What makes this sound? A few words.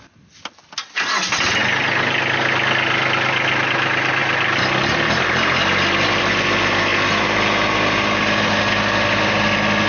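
tractor engine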